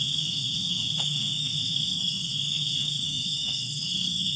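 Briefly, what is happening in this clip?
Night insect chorus, crickets trilling steadily and high-pitched, over a low steady hum, with a few faint soft clicks scattered through.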